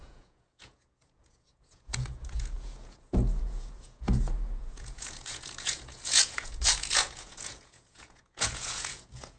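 Foil trading-card pack wrapper being torn open and crinkled, in a run of rustling bursts that start about two seconds in.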